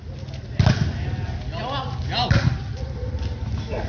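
Volleyball struck by hand twice in a rally: a sharp slap about a second in and a louder one about two and a half seconds in.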